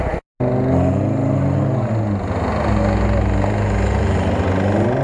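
A rough, noisy engine sound breaks off into a brief silence. Then an off-road 4x4's engine revs hard under load, its pitch sagging and then rising again near the end.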